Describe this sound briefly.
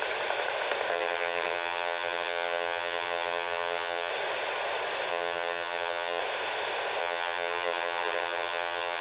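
Bat detector hissing steadily, with scattered clicks and ticks from bats echolocating as they hunt midges.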